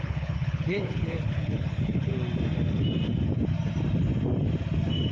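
A vehicle engine running steadily while on the move along a road, with a rapid, even low pulsing.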